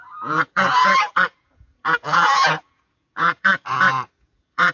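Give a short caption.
Two domestic geese honking loudly and over and over, in quick runs of calls with short pauses between them.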